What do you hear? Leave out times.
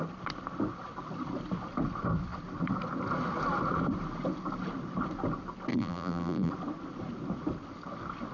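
Water sloshing and slapping against an outrigger canoe's hull and float as it is paddled through chop.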